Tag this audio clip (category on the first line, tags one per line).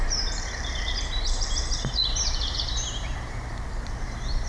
Soundscapes > Nature
alice-holt-forest
field-recording
meadow
natural-soundscape
nature
phenological-recording
raspberry-pi
soundscape